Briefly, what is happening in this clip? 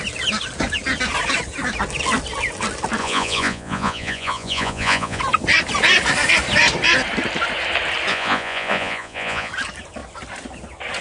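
A flock of white ducks quacking, and later meat chickens (broilers) calling in their pasture pen.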